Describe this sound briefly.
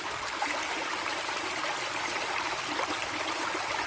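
Steady rushing of running water, a waterfall ambience.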